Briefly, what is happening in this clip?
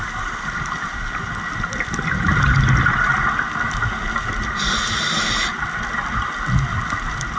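Scuba diver breathing through a regulator underwater, four breaths in all.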